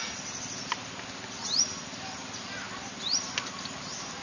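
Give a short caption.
Outdoor rural ambience.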